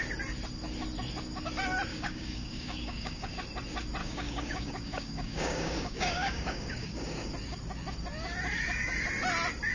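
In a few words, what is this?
junglefowl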